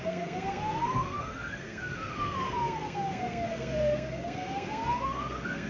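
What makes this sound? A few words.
siren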